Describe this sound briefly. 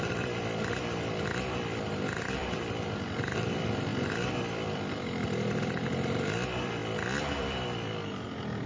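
Hot two-stroke motorcycle engine running through an aftermarket Boban C33 exhaust.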